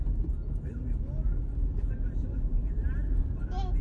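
Steady low road rumble inside a moving car's cabin, with a small girl's voice coming through softly in brief snatches and a short higher sound from her near the end.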